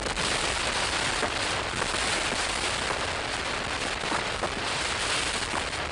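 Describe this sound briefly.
Wind rushing over the microphone of a phone carried on a moving motorbike: a loud, steady rushing noise.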